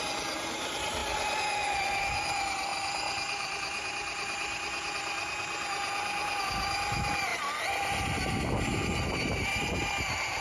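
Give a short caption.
Cordless power drill driving the go-kart's rear wheel, its motor whining steadily, with the kart's tyres rumbling over concrete.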